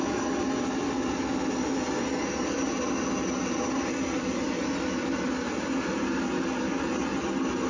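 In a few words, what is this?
butane torch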